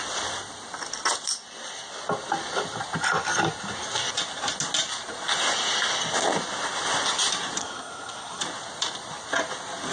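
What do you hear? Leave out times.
Workbench assembly of a wooden carriage: scattered clicks and knocks of metal bolts, washers and wooden parts being handled and fitted together.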